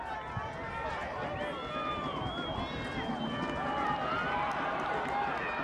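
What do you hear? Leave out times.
Spectators in the stands talking and calling out at once, several overlapping voices close by.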